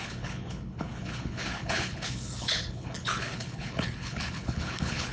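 Chef's knife sawing through a crusted ribeye roast on a wooden cutting board: repeated scraping strokes through the seasoned crust, with a few sharp taps as the blade meets the board.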